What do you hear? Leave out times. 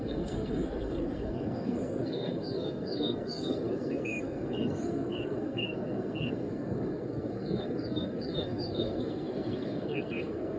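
Songbirds calling in runs of short, high chirps that drop in pitch, over a steady low rushing background of outdoor ambience.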